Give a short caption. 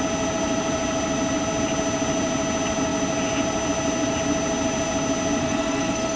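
Helicopter engine running steadily: an even hiss with a constant whine.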